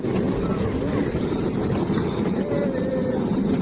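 Miniature park railway train running along its track: a loud, steady low rumble and rattle of the train, heard from a seat in an open carriage.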